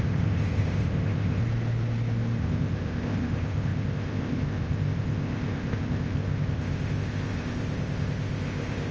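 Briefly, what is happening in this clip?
Cessna 320's two turbocharged six-cylinder piston engines and propellers running in flight, heard inside the cockpit as a steady deep drone with airflow hiss. The drone wavers in strength now and then.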